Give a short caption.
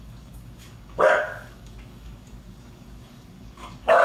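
Seven-month-old Husky puppy barking in alarm, loud single barks: one.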